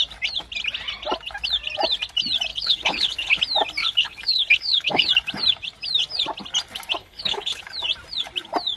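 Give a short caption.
A group of young chicks peeping constantly, many short high falling peeps overlapping in a rapid stream, with scattered short clicks among them.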